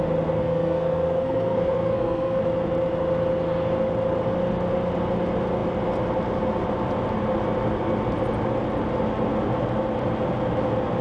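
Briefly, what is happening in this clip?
Jaguar X-Type on the move, heard from inside the cabin: a steady engine hum over tyre noise on wet asphalt.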